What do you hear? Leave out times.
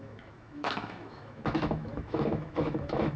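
Plastic shell of a Nerf blaster being handled while it is taken apart.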